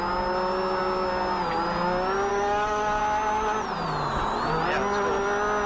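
UTV engine under hard throttle, heard from inside the cab: the revs climb, hold steady, drop briefly about four seconds in as the throttle is lifted, with a sharp knock, then climb and hold again.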